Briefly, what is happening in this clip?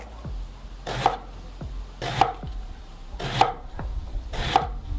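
Chef's knife slicing an eggplant into thick rounds on a wooden cutting board.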